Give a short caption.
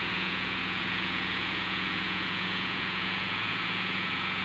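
Farm tractor diesel engine running steadily at a constant pitch.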